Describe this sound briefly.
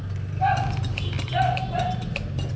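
Scooter tyre being pumped up with a small mini pump.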